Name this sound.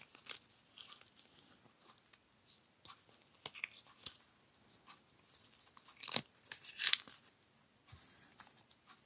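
stickers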